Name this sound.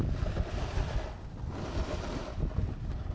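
wind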